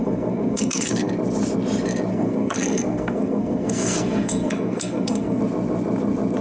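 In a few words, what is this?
pipe parts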